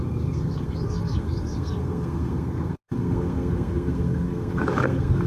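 A songbird singing two phrases of quick whistled notes that each slide up and down, over a steady low outdoor rumble. The sound cuts out completely for an instant near the middle.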